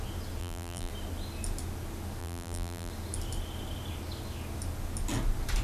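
Computer mouse clicking now and then, with a quicker run of clicks near the end, over a faint low hum.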